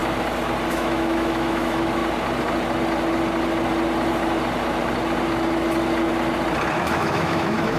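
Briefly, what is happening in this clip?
Mitsubishi Fuso QKG-MP38FK bus's six-cylinder diesel engine idling steadily while the bus stands.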